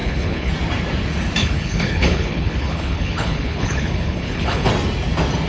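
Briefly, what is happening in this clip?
A slow freight train's covered hopper cars rolling past: a heavy low rumble of steel wheels on rail, with scattered clicks and a few short high wheel squeals.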